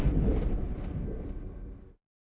Sound effects > Other
Effects recorded from the field.